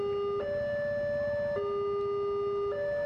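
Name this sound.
level crossing alarm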